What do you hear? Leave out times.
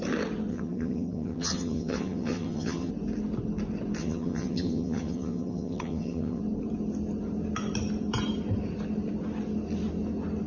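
Eating by hand: scattered light clicks and clinks of a plate and a plastic food container as food is picked up, with chewing, over a steady low hum.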